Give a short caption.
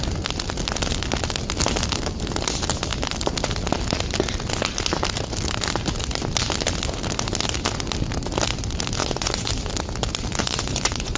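Wood fire and embers crackling, with frequent irregular sharp pops over a steady hiss.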